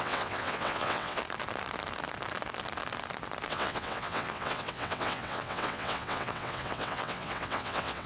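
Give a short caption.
Raindrops falling on an umbrella: a dense, continuous rattling of drop impacts.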